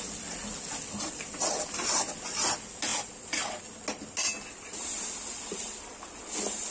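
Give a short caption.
A steel spatula stirs and scrapes a thick ground masala paste as it fries in oil in a kadai, with a steady sizzle throughout.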